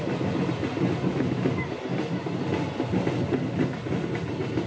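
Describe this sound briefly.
Diesel tractor engine running steadily with a low, rough, knocking rumble.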